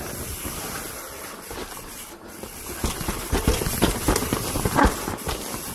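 Mountain bike riding down a dirt trail: a steady rushing noise, then from about three seconds in a run of irregular rattles and knocks as the bike goes over rough ground, the loudest about five seconds in.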